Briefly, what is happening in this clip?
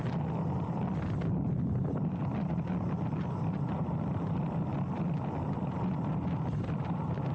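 Steady wind rush over an action camera's microphone on a road bike descending at speed, with no break or change in level.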